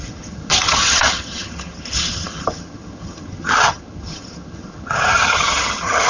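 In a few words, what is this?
pencil writing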